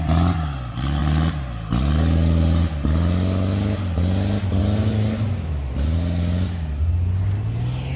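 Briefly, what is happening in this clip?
Off-road vehicle engine revving up and down again and again, the pitch climbing and falling in repeated swells.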